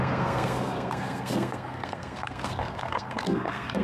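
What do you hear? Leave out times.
Plastic lockout-kit wedge and air wedge being worked into the gap between a car door and its rubber weatherstrip.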